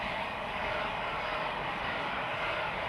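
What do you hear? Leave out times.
Rain pattering loudly on a plastic bag over the microphone while the BR Standard Class 7 steam locomotive 70000 Britannia approaches with its train.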